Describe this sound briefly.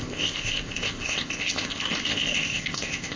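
Water poured from a plastic measuring jug through a plastic funnel into a steam cleaner's water tank.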